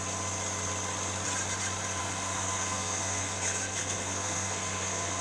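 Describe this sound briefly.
Farmall 560 tractor's gasoline six-cylinder engine running in gear as the tractor drives off.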